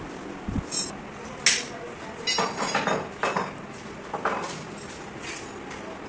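Scattered light metallic clinks and taps, metal on metal. The sharpest comes a little under two seconds in, with a quick run of several clinks in the middle.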